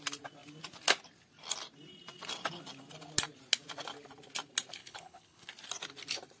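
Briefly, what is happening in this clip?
Irregular plastic clicks and rattles as a toy coin bank's small plastic gearbox is handled and its gears are pulled apart by hand.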